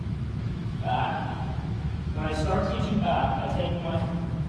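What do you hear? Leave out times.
Short bursts of speech, a few words at a time, over a steady low rumble of a large hall.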